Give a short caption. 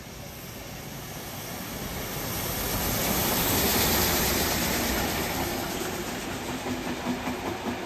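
MÁV class 424 steam locomotive and its passenger coaches passing through a station.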